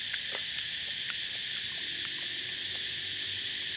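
Steady, high-pitched insect chorus droning without a break. A faint low hum joins about two seconds in.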